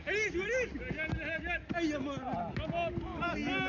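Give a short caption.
Footballers shouting and calling to each other across the pitch, with a few sharp thuds of the ball being kicked.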